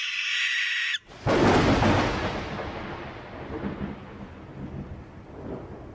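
A harsh, noisy screech cuts off just after half a second in. Then a sudden loud thunderclap comes about a second in, rumbling and slowly fading over the following seconds.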